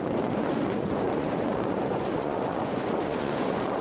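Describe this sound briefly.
Strong wind buffeting the microphone on a ferry's open deck, a steady rushing noise, with the rush of white water breaking along the ship's hull in rough sea.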